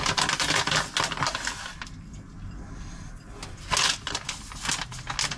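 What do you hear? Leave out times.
Kitchen clatter of a spoon against a pan and bowl: bursts of rapid clicking and scraping with short pauses in between.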